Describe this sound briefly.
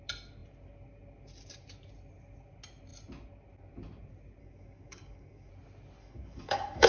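Scattered light clicks and clinks of small hard objects being handled over a faint steady hum.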